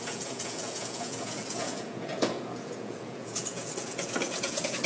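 Wire whisk beating egg yolks in a stainless steel bowl, a fast scraping, clicking clatter of the wires against the metal. It thins out for about a second and a half near the middle, with one sharper clink, then picks up again. The yolks are being cooked into a sabayon for hollandaise and are thickening to the point where the trail of the whisk shows.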